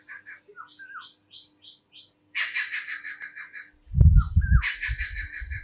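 Stork-billed kingfisher calling: bursts of fast repeated notes, with a few short separate notes between them. About four seconds in, a low thumping rumble is the loudest sound.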